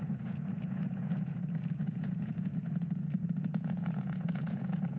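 Falcon 9 rocket's nine Merlin 1D engines during ascent: a steady, deep rumble with crackling.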